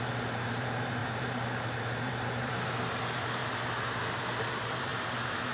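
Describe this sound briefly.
Steady whir of a fan blowing air through insulated dryer duct.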